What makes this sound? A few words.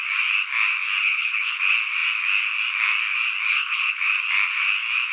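frogs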